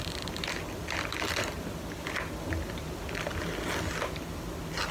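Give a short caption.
Rummaging inside a quilted handbag: soft, irregular crinkling of chocolate-bar wrappers and light clicks from the bag's metal chain strap, in several short flurries.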